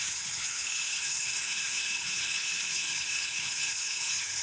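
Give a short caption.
Electric drill running steadily, spinning an engine valve against its seat coated in grinding paste to lap the valve into the seat.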